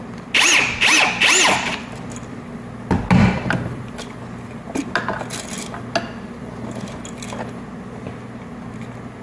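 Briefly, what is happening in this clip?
Hand work on a new 3-way light switch and its wires: scattered small clicks and rattles.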